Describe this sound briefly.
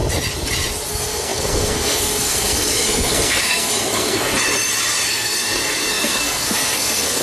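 Amtrak train horn.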